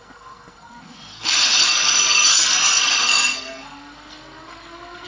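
A loud electric bell rings for about two seconds, then cuts off. A fainter motor whine follows, rising slowly in pitch as the mechanical hare gets under way before the traps open.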